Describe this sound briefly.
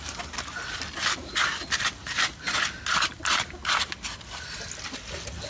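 Cane Corso being washed: irregular rubbing and scuffing noises from handling and scrubbing its wet coat.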